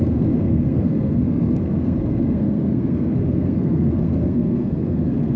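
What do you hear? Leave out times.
Cabin noise of a Boeing 737-800 in flight: a steady low rumble and roar of its CFM56-7B turbofans and the airflow over the fuselage, heard from a seat by the window.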